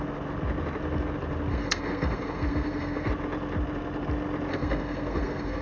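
A steady low mechanical hum, with irregular low knocks a few times a second and a single sharp click about one and a half seconds in.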